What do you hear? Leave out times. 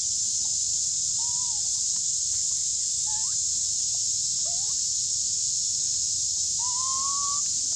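Steady high insect drone.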